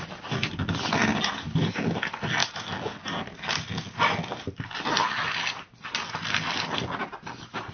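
Inflated latex modelling balloon squeaking and rubbing under the fingers as it is twisted and squeezed into bubbles, in short irregular squeaks.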